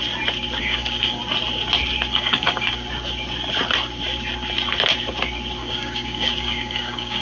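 Scattered soft, irregular clicks and smacks of twelve-day-old Rhodesian Ridgeback puppies suckling at their mother, over a faint steady hum.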